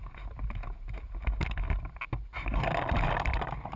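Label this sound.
wind noise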